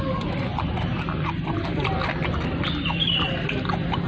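Close chewing and lip-smacking of a man eating fried fish and rice by hand: a string of small, irregular wet clicks over a low steady background.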